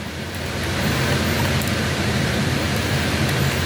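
Steady hum of the industrial lockstitch sewing machine's electric motor running while the machine is not stitching, growing a little louder about a second in.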